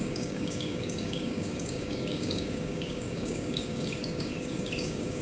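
Aquarium water dripping and trickling: many small, quick plinks, several a second, over a faint steady low hum.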